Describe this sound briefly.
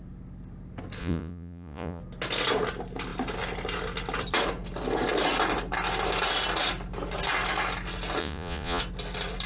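Steel tie-down chain and lever binder clinking as they are handled.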